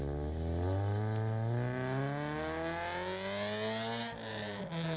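Sports coupe fitted with a catless front pipe, accelerating hard away. The loud exhaust note climbs steadily in pitch, drops at a gear change about four seconds in, then climbs again.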